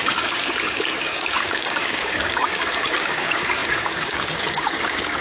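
Water running steadily through a gold-prospecting sluice box over its ribbed matting, a light trickling flow flecked with small splashes and drips.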